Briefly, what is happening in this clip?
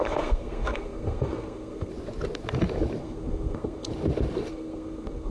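Steady hum of a bow-mounted electric trolling motor on a bass boat, with scattered sharp clicks and knocks from a spinning rod and reel being handled.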